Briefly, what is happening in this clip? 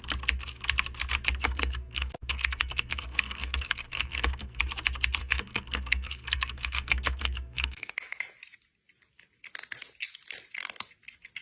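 Rapid computer keyboard typing.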